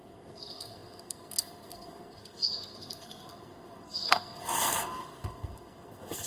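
Handling noise from a new electric router: scattered clicks, rustling and a few short high squeaks, with a dull knock about five seconds in as the router is set down on the table.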